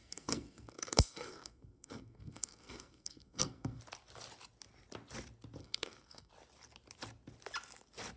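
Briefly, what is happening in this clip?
Hands kneading and stretching glittery blue slime, giving a run of sticky pops and crackles. A few scattered pops open it.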